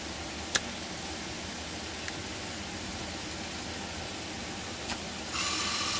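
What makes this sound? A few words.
cordless driver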